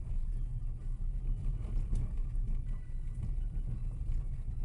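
Car driving slowly on a dirt road, heard from inside the cabin: a steady low rumble of engine and tyres on the rough surface, with a few faint knocks.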